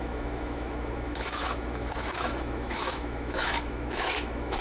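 Wire whisk stirring flour into thick chocolate batter in a stainless steel bowl: a swishing scrape against the bowl roughly every two-thirds of a second, starting about a second in.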